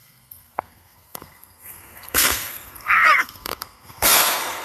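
Aerial fireworks bursting: a sharp bang about two seconds in, then a second bang a couple of seconds later that runs on into a crackle.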